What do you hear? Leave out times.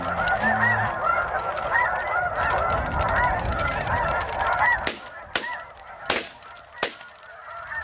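A large flock of snow geese calling overhead.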